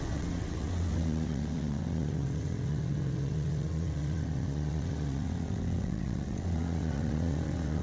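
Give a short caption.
Kawasaki KVF 750 Brute Force ATV's V-twin engine running as the quad is ridden over a muddy track.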